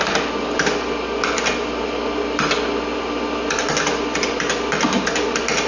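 Computer keyboard keys clicking in irregular bursts as a DOS format command is typed, over the steady hum of the running PC.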